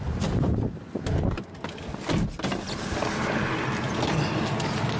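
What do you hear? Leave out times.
Knocks and thumps as the pickup is loaded and its door is shut.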